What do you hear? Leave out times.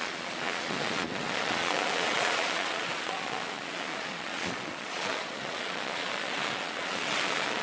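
Open sea washing and wind buffeting the microphone.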